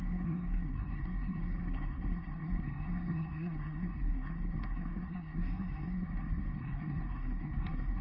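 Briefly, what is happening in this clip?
Steady wind rumble on a bike-mounted camera's microphone while riding a road bicycle, mixed with tyre noise on tarmac.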